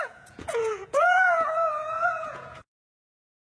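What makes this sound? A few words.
human voice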